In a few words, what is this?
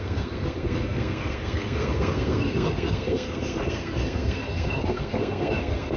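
freight train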